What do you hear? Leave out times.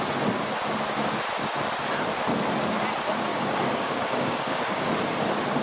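Steady rush of wind and water spray from a motorboat running at speed, an even hiss with a faint high whine held under it.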